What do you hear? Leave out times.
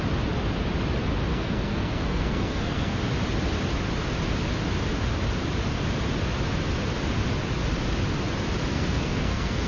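Waterfall rushing: a loud, steady roar of falling water that does not change.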